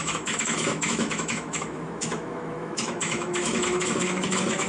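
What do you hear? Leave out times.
Typing on a mechanical keyboard.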